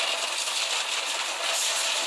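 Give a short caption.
Steady machinery noise from a concrete pour, with the concrete boom pump and truck mixer running, broken by scattered sharp clanks and rattles.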